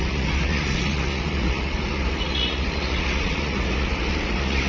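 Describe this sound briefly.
Steady engine and road noise of a moving vehicle heard from inside its cabin, driving at low speed through traffic.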